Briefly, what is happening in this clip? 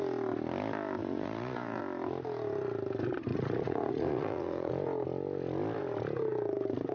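110cc pit bike's single-cylinder four-stroke engine, fitted with a fake Yoshimura exhaust, revving up and down repeatedly as the bike is ridden over gravel.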